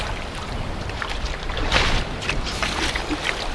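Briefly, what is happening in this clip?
Shallow tide-pool water splashing and sloshing in short, scattered bursts as a hand net is swept through it, over a steady low rumble.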